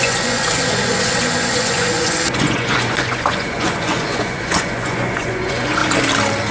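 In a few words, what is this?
faucet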